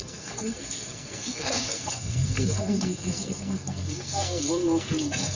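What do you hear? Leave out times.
Low voices of a group of mourners.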